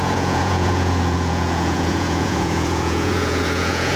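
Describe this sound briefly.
Massey Ferguson 385 tractor's four-cylinder diesel engine running steadily, driving a belt-driven wheat thresher whose drum and blower whir along with it.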